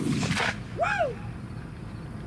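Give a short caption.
Shotgun shots during a dove hunt.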